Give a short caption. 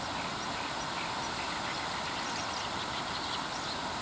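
Steady rush of river water pouring through a floodgate, with faint high chirps now and then.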